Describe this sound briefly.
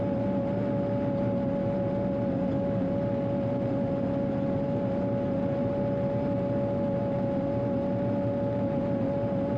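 Caterpillar 140G motor grader's diesel engine running steadily as the grader works, with a constant whine over the engine note.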